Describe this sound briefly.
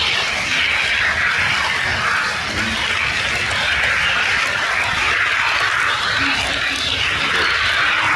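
HO-scale model train running on sectional track, making a steady hissing, rolling noise that swells and fades over the stretch.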